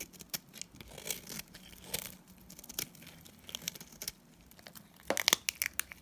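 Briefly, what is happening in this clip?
Utility knife blade shaving thin flakes off a bar of dried soap: crisp scraping crackles in repeated strokes, with short pauses between strokes.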